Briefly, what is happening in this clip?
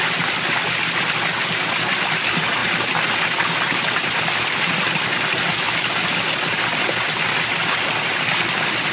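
Steady trickling and splashing of water running into a garden koi pond from a small waterfall.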